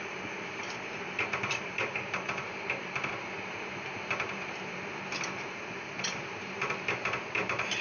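Wire whisk stirring milk in a stainless steel pot, its wires clicking against the metal sides and bottom in short irregular runs of ticks.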